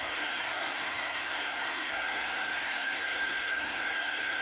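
Handheld craft heat tool blowing steadily as it dries a design on a T-shirt: a steady airflow hiss with a thin high whine running through it, a sound the user finds weird and odd.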